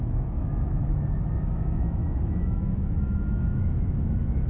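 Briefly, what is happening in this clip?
Porsche Taycan accelerating hard, heard in the cabin: the electric drivetrain's whine rises in pitch again and again over a heavy rumble of tyre and road noise.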